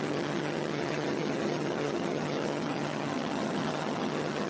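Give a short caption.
Ocean surf washing onto a sandy beach: a steady, even rush of water noise with no distinct wave crashes.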